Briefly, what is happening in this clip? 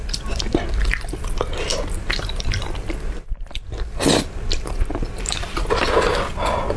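Close-miked eating of saucy spicy instant fire noodles.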